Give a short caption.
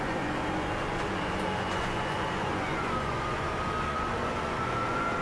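Steady engine and road noise inside a moving bus.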